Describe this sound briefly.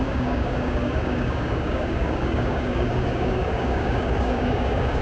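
SRT Red Line electric commuter train running.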